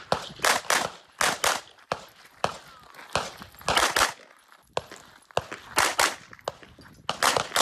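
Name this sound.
gunshot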